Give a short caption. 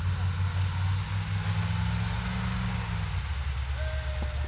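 Humvee V8 diesel engines working under load during a tow recovery out of deep mud and water.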